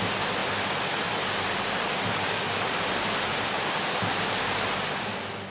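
River Tees rushing over rocky rapids in high water: a loud, steady roar of white water that drops away about five seconds in.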